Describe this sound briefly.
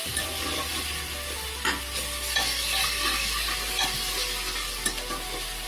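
Sliced onions and ginger-garlic paste sizzling in oil in a pressure cooker, with a spoon scraping and clicking against the pot as they are stirred. The paste is being fried until its raw smell is gone.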